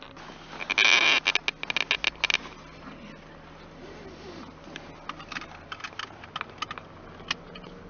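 A burst of rapid rattling clicks about a second in, lasting about two seconds, then scattered fainter clicks over a low steady hum.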